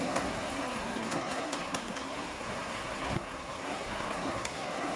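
Water rushing and churning as it pours through the open paddles of a canal lock gate, flushing out of the lock into the pound below. One low thump about three seconds in.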